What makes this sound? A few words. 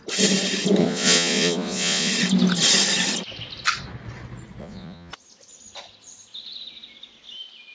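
cordless drill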